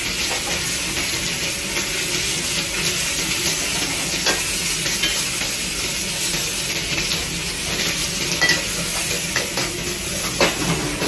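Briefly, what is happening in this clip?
Vegetables stir-frying in a wok on a gas burner.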